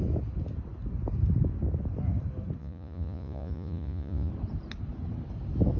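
Wind on the microphone, with faint voices and one sharp click about five seconds in.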